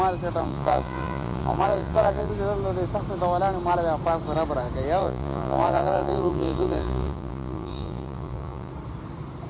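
Men talking over steady roadside traffic rumble, with a short car horn toot about half a second in; the talk stops for the last couple of seconds and the traffic noise carries on.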